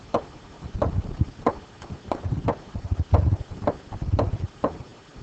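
Stylus tapping and knocking on a pen-input writing surface while words are handwritten: faint, irregular sharp ticks with soft low knocks, about two a second.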